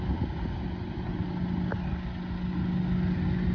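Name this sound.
truck engine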